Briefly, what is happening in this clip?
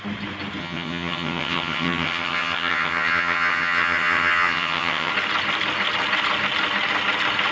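An old lathe running under its electric motor, driving the belt pulley and a gear train that includes a freshly fitted 3D-printed plastic gear, with the transmission engaged to turn the lead screw.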